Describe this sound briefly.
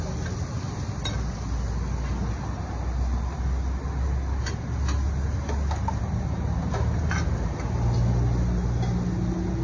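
Pad thai noodles and eggs frying on a large, flat, oiled street-food wok, with metal ladle and spatula clinking and scraping on the pan now and then, over a steady low rumble.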